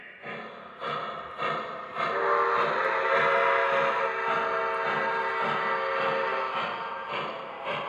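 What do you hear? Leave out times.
Lionel VisionLine Niagara 4-8-4 model steam locomotive's onboard sound system running.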